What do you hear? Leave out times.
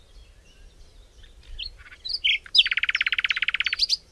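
Birds chirping and calling, with quick sweeping notes, a rapid trill and a brief rasping call.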